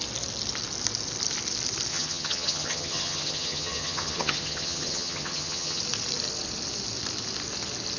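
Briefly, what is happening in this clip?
Dried salted sapsap (ponyfish) frying in hot oil in a pan.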